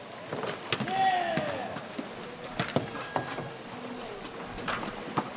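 Ambience of a canoe polo warm-up on open water: scattered sharp knocks from paddles, kayaks and ball, and a short falling shout about a second in.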